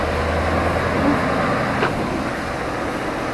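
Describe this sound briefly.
Road traffic: a steady wash of passing vehicles.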